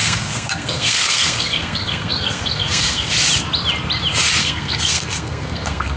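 Metal spatula stirring sliced beef heart in a large iron wok, with wet scraping strokes against the pan. Near the middle a bird gives a quick run of short falling chirps, about three or four a second for a few seconds.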